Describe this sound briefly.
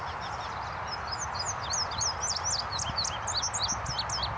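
Male indigo bunting singing.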